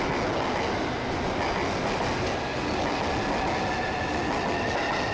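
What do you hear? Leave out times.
JR E231 series electric train running close alongside the platform: a steady rumble with wheel clatter over the rail joints.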